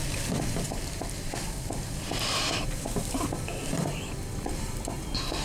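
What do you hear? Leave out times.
A spatula stirring cooked radish-leaf and moong dal sabzi in a nonstick pan.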